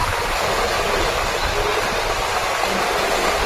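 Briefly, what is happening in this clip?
Steady rush of water in an animal enclosure's pool, with a few faint high calls in the background.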